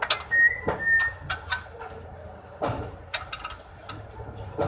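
Scattered metal clinks and knocks from tools and suspension parts being handled while the upper control arm is fitted, with two short high chirps in the first second or so.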